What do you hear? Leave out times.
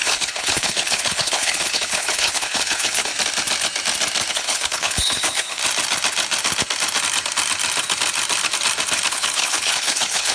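Creed 7B teleprinter printing continuously, its type mechanism clattering in a rapid, unbroken run of clicks as it prints random characters from random 5-bit telegraph code.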